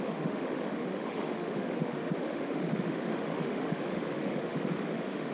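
Shallow river water running steadily over a rocky bed, with a few faint short ticks.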